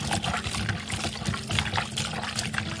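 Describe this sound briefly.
Tap water running steadily into a basin of raw chicken feet.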